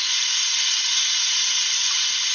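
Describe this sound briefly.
Handheld gas torch burning with a steady hiss as it melts sterling silver in a crucible.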